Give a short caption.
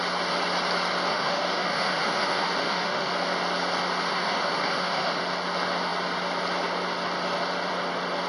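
The steady hum of the ferry Yurimaru's engines under a constant rushing wash from the boat's wake.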